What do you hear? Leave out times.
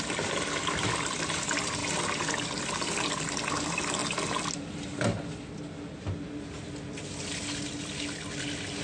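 Tap water running into a stainless steel pot of rice as a hand swishes and rubs the grains to rinse them.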